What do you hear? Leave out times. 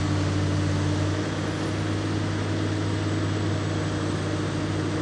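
Kobelco hydraulic excavator's diesel engine running steadily while it tears down a brick building, with crashes of falling masonry and rubble several times.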